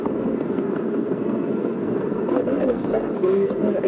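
Low-fidelity recording of a conversation between a man and a woman, muffled under a loud, steady rumbling background noise. The woman's voice comes through more clearly from about two and a half seconds in.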